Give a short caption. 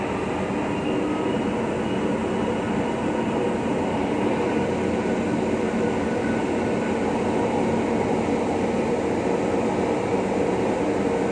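Metro train running on an elevated track, heard from inside the car: a steady rumble of wheels on rail with a constant motor hum.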